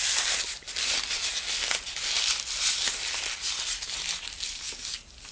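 Paper crinkling and rustling close to the microphone, a long stream of small crackles and tearing-like rustles that thins out near the end.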